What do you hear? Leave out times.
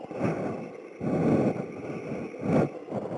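Model 625 HDP hand dredge being pumped by hand in a stream: gurgling, sloshing water and suction as it draws water and gravel up its hose.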